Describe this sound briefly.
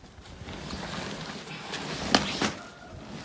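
Rustling and scraping of a folded inflatable kayak's fabric hull being pulled out of its nylon carry bag.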